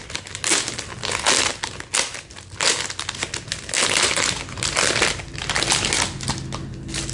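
Crinkly plastic packaging bag being handled and opened to take out a squishy toy: an irregular run of crinkles and rustles.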